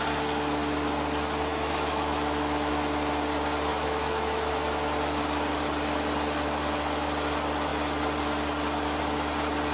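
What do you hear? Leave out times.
1885 Ober copying lathe running with its chain-and-sprocket drive: a steady machine hum and whir with a few constant tones, holding the same pitch and level throughout.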